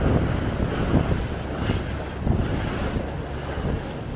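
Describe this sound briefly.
Boat running under way: wind buffeting the microphone over the rush of water along the hull and a steady low engine hum.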